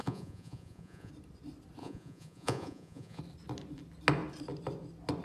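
Handling noise from a wooden string puzzle: cotton cord and fingers rubbing on the wooden frame and dowels, with several light wooden clicks and knocks scattered through.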